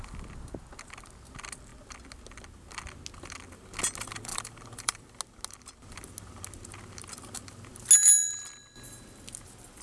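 Bicycle bell rung with a quick double ding about eight seconds in, the ring fading over about a second. Underneath, the bike rattles and rumbles as it rolls over rough pavement.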